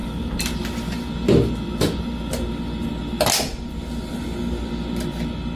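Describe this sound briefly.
A plastic jar being handled at a kitchen sink: a few knocks and clatters.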